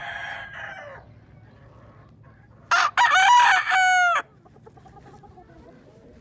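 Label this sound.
rooster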